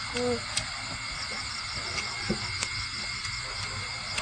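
Steady chorus of night insects, several high shrill tones running on without a break, with a few faint clicks.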